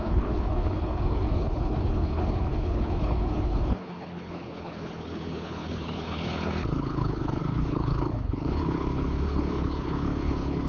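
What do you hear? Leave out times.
Dual-sport motorcycle engine running while riding, heard in several short stretches that cut abruptly from one to the next.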